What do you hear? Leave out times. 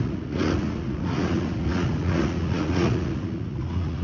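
Grave Digger monster truck's supercharged, methanol-burning V8 revving up and down over and over, its pitch rising and falling as the truck jumps and manoeuvres.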